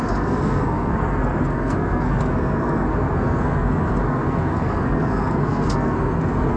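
Airbus A320 cabin noise in flight: the steady roar of the engines and airflow heard from inside the cabin, heaviest in the low range, with a few faint ticks.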